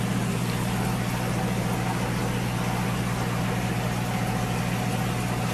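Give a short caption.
Steady electric hum of aquarium pumps with an even hiss of moving water and air bubbles.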